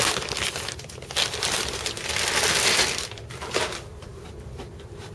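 Thin plastic protective bag crinkling and rustling as a laptop is pulled out of it, a run of crackles for about three seconds that then thins to a few faint rustles.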